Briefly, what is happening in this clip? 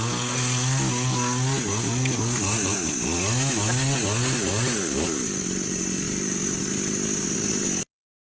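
Two-stroke chainsaw cutting into the base of a standing tree trunk at high revs, its engine pitch wavering under the load of the cut. Later the pitch swings up and down as the saw is revved.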